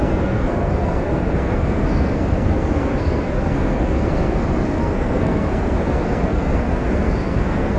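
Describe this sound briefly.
Steady ambient noise of a large crowd of pilgrims walking, a constant dense rumble with no single voice standing out.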